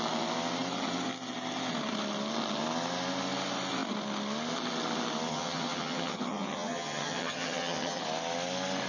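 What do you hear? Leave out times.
Petrol brush cutter with a metal cutting blade running hard while cutting grass.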